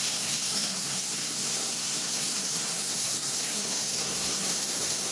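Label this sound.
coolant spray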